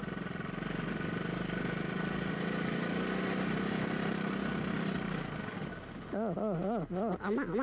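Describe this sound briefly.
Royal Enfield Classic 350 single-cylinder engine running steadily under way on a dirt track.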